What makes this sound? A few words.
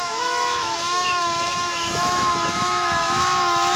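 siren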